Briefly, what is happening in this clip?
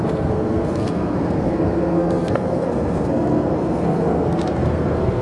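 Steady drone of distant motor vehicles, with a faint wavering hum through it and a few light clicks.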